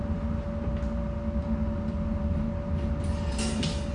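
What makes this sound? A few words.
sound machine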